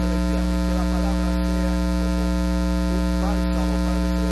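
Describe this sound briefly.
Steady electrical mains hum in the sound system's audio feed: a low, unchanging hum with a stack of higher buzzing overtones above it.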